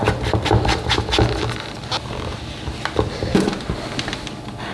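Light plastic clicks and taps as the blade assembly is screwed onto a personal blender cup and the cup is seated on the blender's motor base.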